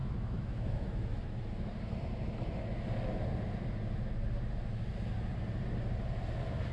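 Passenger ferry's engine running steadily with a low drone, mixed with wind on the microphone and the rush of water along the hull.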